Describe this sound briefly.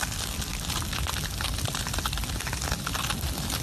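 Open wood fire crackling, with irregular sharp pops and snaps over a low steady rumble.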